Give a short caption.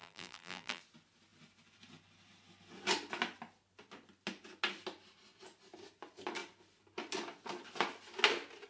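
A thin plastic jug being cut open by hand, the plastic crackling and clicking in irregular bursts with short pauses.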